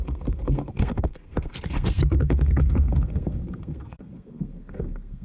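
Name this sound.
camera handling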